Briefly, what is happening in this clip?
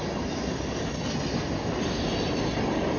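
Freight train tank cars rolling past on a curve: a steady rumble of steel wheels on rail, with thin high-pitched wheel squeal coming and going, the flanges grinding against the rail through the curve.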